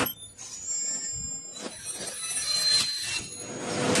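Dry-mortar valve-bag packing machines at work. A loud steady noise cuts out suddenly just after the start, leaving quieter mechanical clicks and thin high whines.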